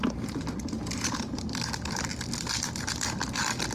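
Foil wrapper of a baseball card pack crinkling and rustling in the hands as it is torn open, in irregular bursts that are busiest in the second half.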